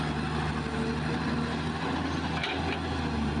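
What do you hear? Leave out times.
Kobelco SK200 hydraulic excavator's diesel engine running steadily under load as the machine digs soil.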